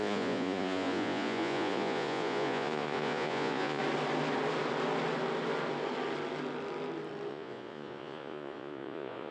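A field of street stock race cars' V8 engines running together at race speed on a dirt track, a steady engine sound that fades somewhat in the last few seconds.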